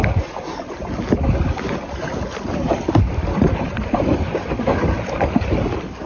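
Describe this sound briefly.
Choppy lake water slapping and sloshing against a plastic kayak hull, with irregular thumps as waves hit the boat. Wind buffets the microphone throughout.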